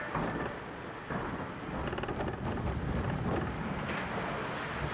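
Water rushing and splashing around a log flume boat, with a low rumble, growing louder about a second in and staying loud through the middle.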